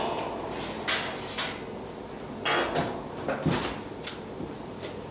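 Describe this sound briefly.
Oven door and rack clanking as a foil baking pan is taken out of the oven and the door shut.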